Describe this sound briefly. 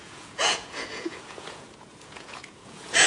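A person's breathing in distress.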